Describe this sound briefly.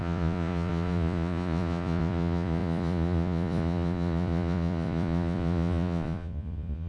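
Car ferry's engines droning steadily under a loud, even rushing noise on the open deck.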